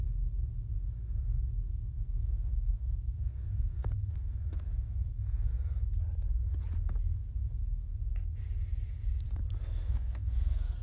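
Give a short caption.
Camera handling noise: a steady low rumble with scattered clicks and knocks as the camera is moved about.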